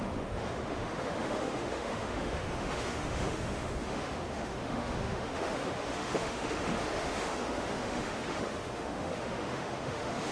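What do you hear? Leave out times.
Surf washing against jetty rocks and wind buffeting the microphone, a steady rush with a low rumble of boat engines underneath.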